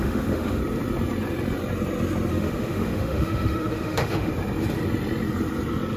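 Steady rumble of street traffic, with a single sharp click about two-thirds of the way through and a brief dropout near the end.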